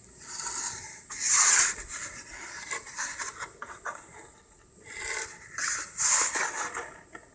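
A cardboard model train body being handled and turned over, rubbing and scraping against hands and card in several short strokes, loudest about two seconds in and again just after six seconds.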